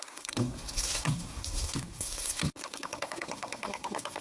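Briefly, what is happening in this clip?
Hatchet chopping into a pine log.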